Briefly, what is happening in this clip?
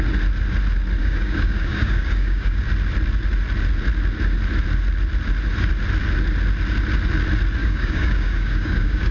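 ATV engine running steadily at speed.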